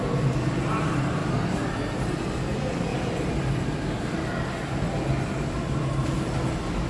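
Steady low background rumble of a shopping-mall walkway, with no distinct event standing out.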